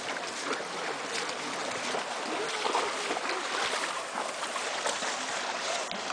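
Shallow river water splashing and rushing as a carabao pulls a cart through it: a steady rush of churned water with many small irregular splashes, and one sharp click about five and a half seconds in.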